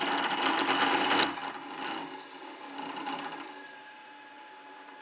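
Tool-and-cutter grinder running with a loud, rapid mechanical clatter for about two seconds, then fading away as it winds down to a low steady hum. The grinding wheel is loose on its spindle and needs tightening.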